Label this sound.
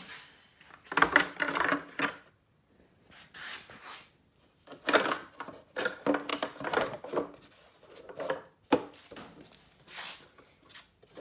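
metal clatter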